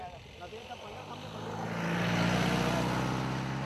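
A small motorcycle or scooter engine approaching along the road, growing steadily louder to a peak about two and a half seconds in and holding there until it cuts off.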